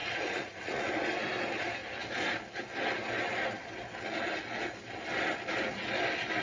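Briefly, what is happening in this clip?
Gas brazing torch flame hissing steadily while it heats a copper pipe joint on an air-conditioner compressor to unsweat it.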